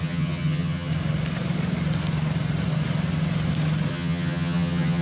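Steady low hum of a motor vehicle engine running, starting abruptly after a brief dropout, with a couple of faint short high ticks about a half and three and a half seconds in.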